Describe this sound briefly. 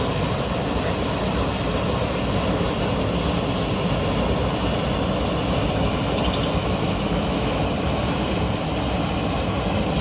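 Steady rushing noise of water spilling over a concrete dam weir into the pool below.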